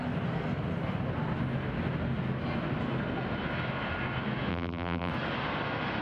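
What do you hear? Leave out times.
Airbus A321 jet engines spooling up to takeoff thrust.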